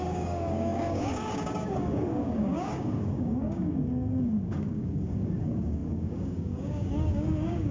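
Several motorcycle engines revving over and over, their pitch climbing and falling in overlapping swoops, over the steady rumble of many bikes idling.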